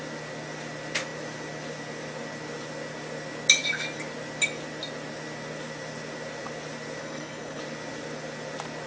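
A silver earring being rinsed and handled in a ceramic bowl of water: a few light clinks, the sharpest a little under four seconds in with a short ring, over a steady low hum.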